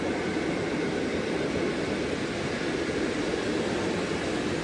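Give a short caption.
Passenger coaches rolling past on the rails with a loud, steady rumble of wheels.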